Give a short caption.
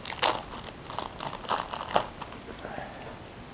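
Clear plastic shrink-wrap being torn and peeled off a metal Blu-ray SteelBook case, crinkling in irregular bursts.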